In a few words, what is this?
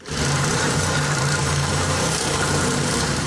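reciprocating saw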